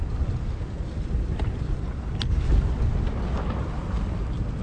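Wind buffeting the microphone of a camera on a moving bicycle, a heavy fluttering rumble, with tyre noise on brick paving underneath. A single sharp click comes about two and a half seconds in.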